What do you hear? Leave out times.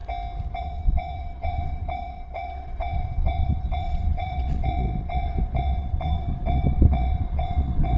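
Japanese railway level-crossing warning bell ringing in a fast, even, repeating beat, warning of an approaching train, over a low rumble.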